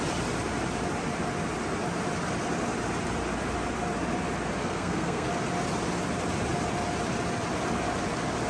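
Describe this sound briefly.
Sonny's tunnel car wash running: spinning cloth wrap and top brushes scrubbing a car amid water spray, a steady, unbroken wash of noise with a constant whine from the machinery.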